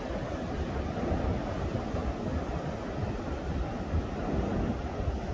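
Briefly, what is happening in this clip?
Mountain stream rushing steadily over boulders and small rapids.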